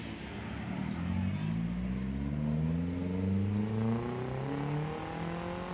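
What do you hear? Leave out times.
A minivan's engine running through an aftermarket exhaust, revving as the van pulls away and accelerates.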